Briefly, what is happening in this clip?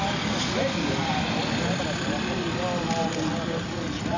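North American T-28 Trojan's radial engine and propeller running steadily as the aircraft rolls along the runway, with people talking over it.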